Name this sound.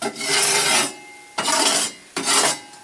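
scraper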